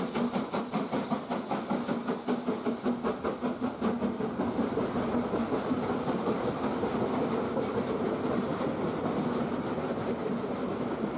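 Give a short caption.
Steam locomotive working a train of coaches past, its exhaust beating in a fast steady rhythm while the coach wheels clatter over the rail joints.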